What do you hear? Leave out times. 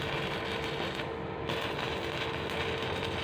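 Stick (MMA) arc welding with a Daiden MMA 120 inverter welder: the electrode's arc crackling steadily, with a few sharp pops. The welder is working normally again, welding smoothly after its burnt fusible resistor was replaced.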